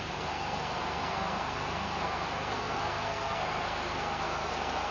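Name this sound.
aircraft engine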